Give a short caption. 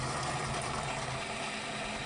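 Breville BCG-6500XL conical burr coffee grinder's small electric motor running steadily, grinding beans through the cone burrs.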